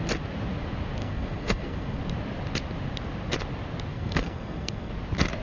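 Striker scraped down a ferrocerium fire steel onto a cotton wool ball: about six short, sharp scrapes, roughly one a second, with a few fainter ones between.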